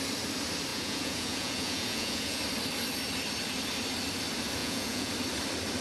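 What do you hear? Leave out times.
Open-top freight wagons rolling past close by: a steady, loud noise of steel wheels running on the rails.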